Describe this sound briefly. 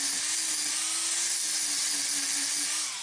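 Angle grinder with an abrasive disc grinding a steel keris blade: the motor's steady whine under the hiss of the disc on the steel.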